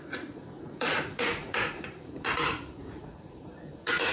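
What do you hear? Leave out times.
A metal utensil clinking and scraping against a metal baking pan while mashed potato is spread in a layer, with about seven sharp, irregular taps that ring briefly.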